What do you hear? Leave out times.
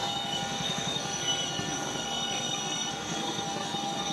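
CH-47 Chinook tandem-rotor helicopter heard from inside the cabin while hovering with a sling load on the cargo hook. Its engines and rotors make a steady, dense noise with a constant high whine over it.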